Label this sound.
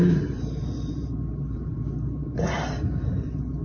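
breathing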